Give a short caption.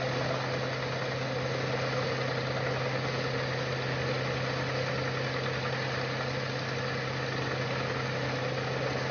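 Truck-mounted Pezzolato wood chipper running steadily under load as branches are fed in, making a continuous heavy machine drone with a deep steady hum and a rushing noise over it.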